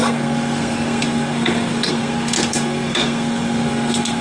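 Litton automated glass lathe: scattered light clicks and ticks over a steady low hum. The loudest click comes a little past three seconds in, and two faint clicks near the end come as the freshly bent quartz tube is handled.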